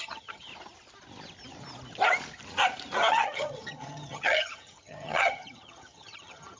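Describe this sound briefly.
Chickens clucking steadily.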